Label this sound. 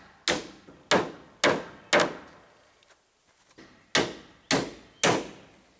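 hand saw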